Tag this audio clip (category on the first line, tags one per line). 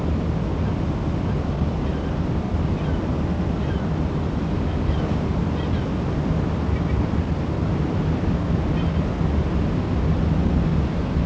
Soundscapes > Nature
recording
Puchuncavi
cave
sea
Chile
south
Valparaiso
america
field